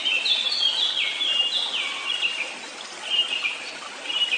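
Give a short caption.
Many small birds chirping and calling in quick, busy spells over a steady hiss of flowing stream water.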